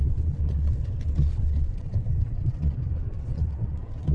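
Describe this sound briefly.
Road noise inside a moving car: a steady low rumble of tyres and engine.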